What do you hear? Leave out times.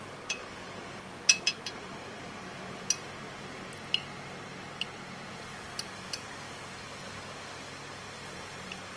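Metal spoon clinking against a plate as food is scooped up: about ten light, sharp clinks at uneven intervals.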